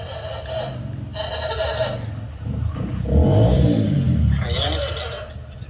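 A muffled, faint voice of a mobile phone call, in two stretches, over a steady low rumble.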